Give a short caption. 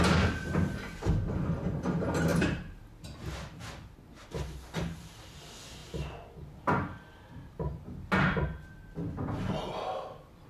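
Heavy knocks and clanks from a plate-loaded lever strength machine and its wooden platform as the loaded lever is worked and set down.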